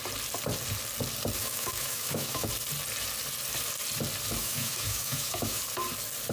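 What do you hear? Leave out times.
Diced onions sizzling in hot sesame oil with whole spices in a pressure cooker pot, stirred with a spatula that knocks repeatedly against the pot.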